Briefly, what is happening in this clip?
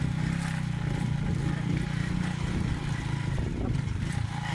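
Motorcycle engine running while riding.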